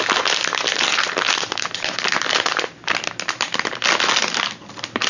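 Blind-bag packaging being crinkled and handled as a mystery figure pack is opened, an irregular crackling rustle with two brief lulls.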